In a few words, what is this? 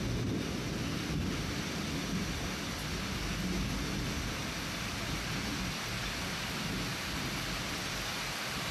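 thunderstorm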